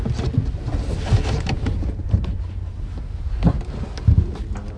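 A person crawling through loose-fill attic insulation over wooden joists: rustling and scuffing, with irregular knocks and several louder thumps in the second half.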